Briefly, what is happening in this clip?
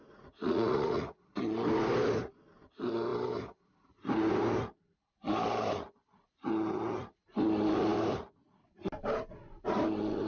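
Brown bear roaring.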